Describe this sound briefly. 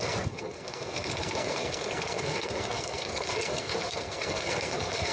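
Electric mountain bike rattling and clattering over rough dirt trail, picked up by a camera on the handlebars: a dense, continuous jangle of the steel front fork, frame and loose cables.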